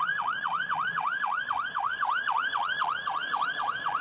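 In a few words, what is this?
siren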